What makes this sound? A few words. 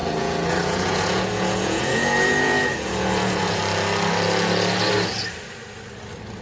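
truck engine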